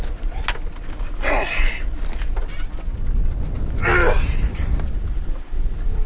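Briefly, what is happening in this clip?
Men grunting and shouting with effort as they lift and push a side-by-side UTV up a rock ledge: several short strained cries, a few sharp knocks, and a steady low rumble underneath.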